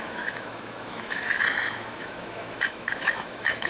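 Metal spoon stirring dry gram flour and spices in a glass bowl: a soft scrape about one and a half seconds in, then from about three seconds in a quick run of light clicks and scrapes of the spoon against the bowl.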